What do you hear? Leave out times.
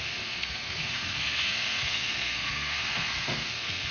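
Sliced onions sizzling as they fry in hot oil in a pan, stirred with a wooden spoon that scrapes across the pan bottom.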